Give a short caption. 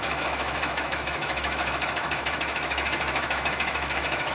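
Small electric wool-spinning machines running together, a steady motor hum with a fast, even rattle.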